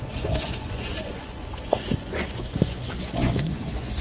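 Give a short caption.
A row of wooden matches burning, the flame catching match head after match head with a steady soft crackle and several sharp pops.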